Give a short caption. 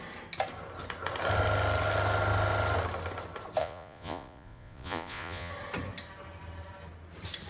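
Richpeace CNC bar-tacking sewing machine stitching tufts into a thick floor cushion.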